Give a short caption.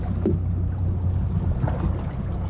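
Steady low hum of a boat on the open water.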